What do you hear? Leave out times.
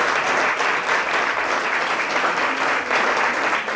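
Audience applauding: a steady, dense clapping.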